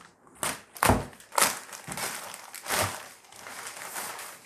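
Plastic courier mailer bag being torn open and crinkled, with a cardboard box sliding out of it; irregular rustles and crackles, the loudest a dull knock about a second in.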